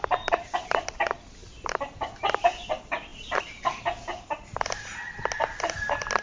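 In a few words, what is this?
chicken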